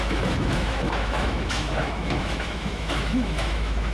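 Irregular knocks and clatter of fish, ice and plastic bins being handled, over a steady low engine hum.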